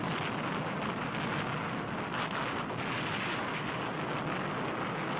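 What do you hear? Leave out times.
Steady, dense roar of battle sound: shipboard anti-aircraft gunfire and aircraft noise running together, with no distinct single bangs.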